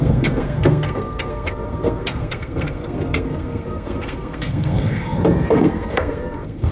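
Hand screwdriver tightening machine screws into the sheet-metal door panel of a soda vending machine, with irregular clicks and scrapes of metal on metal as the screws turn.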